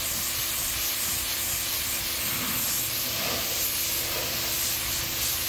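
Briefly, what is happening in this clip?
High-pressure water jet from a 1750 psi electric pressure washer spraying onto a textured foam (SeaDek) boat deck: a steady hiss with a faint hum underneath.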